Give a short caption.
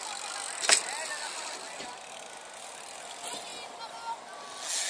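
A large flock of migrating birds flying overhead in long skeins, many calls overlapping continuously.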